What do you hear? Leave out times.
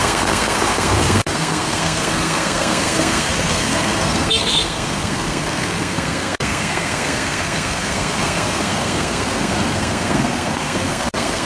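Rain and motor vehicles driving through flooded street water.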